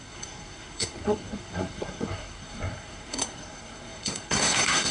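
Small metal clicks and taps of tweezers and brass gears being handled while a clock movement is taken apart, ending in a louder metallic clatter about four and a half seconds in.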